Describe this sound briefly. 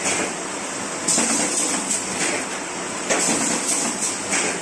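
Automatic corrugated cardboard partition assembling machine running: a steady mechanical clatter of knocks.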